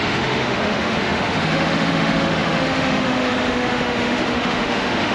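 Diesel farm tractor engine idling steadily.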